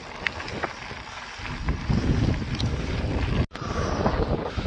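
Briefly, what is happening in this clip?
Wind buffeting the microphone and rumbling trail noise from a mountain bike being ridden, with scattered small clicks and rattles.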